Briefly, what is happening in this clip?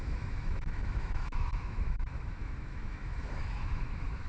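Heavy wind buffeting on the microphone and road noise from riding along a road.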